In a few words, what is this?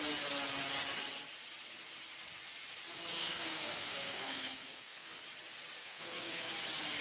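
angle grinder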